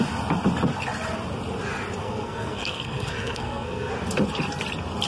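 Liquid splashing and pouring into a small bottle-cap dish of acid cleaning mix holding brass carburetor jets, with a few light knocks.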